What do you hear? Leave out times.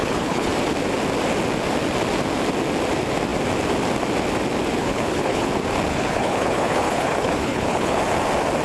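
Eurostar EV97 ultralight aircraft taxiing with its engine at idle: a steady engine drone mixed with wind noise on the wing-mounted microphone.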